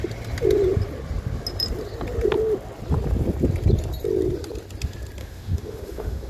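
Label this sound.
pigeon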